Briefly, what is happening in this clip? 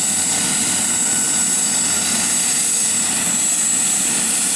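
Eurocopter AS365 Dauphin air-ambulance helicopter idling on the ground with its rotors turning: a steady high turbine whine over heavy rotor and engine noise.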